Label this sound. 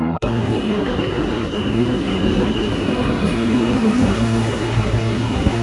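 subway train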